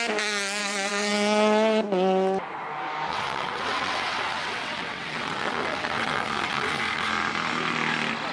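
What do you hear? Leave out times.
Rally cars at full throttle on a tarmac special stage, engines revving up and dropping back with each gear change.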